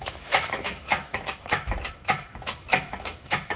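Irregular sharp metallic clicks and taps, about three or four a second, from hand tools and metal parts being worked on an engine as it is refitted.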